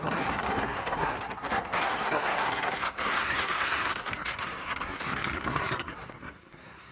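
Wind rushing past and road noise from a moving vehicle, a loud steady hiss that eases off about five and a half seconds in.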